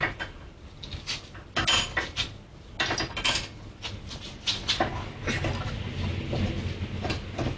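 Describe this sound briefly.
Front brake work: scattered metal clinks and taps of brake parts and hand tools.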